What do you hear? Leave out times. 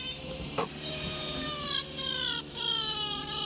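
Die grinder with a small abrasive bit blending welded aluminium in a cylinder head's combustion chamber. Its high whine rises and falls in pitch as the bit bites and eases off.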